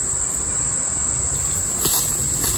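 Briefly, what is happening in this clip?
Insects trilling in one steady, unbroken high-pitched note, over a low rumble of outdoor background noise.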